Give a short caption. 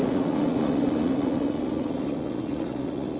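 Motor cruiser's engine running at speed, with the rush of water along its hull.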